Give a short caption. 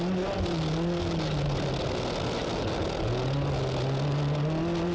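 Off-road race truck's engine revving as it drives over desert dirt, its pitch rising and falling.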